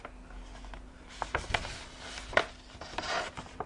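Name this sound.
plastic bag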